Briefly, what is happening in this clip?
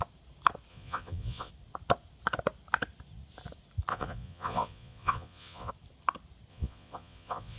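English Bulldog gnawing a hard chew bone.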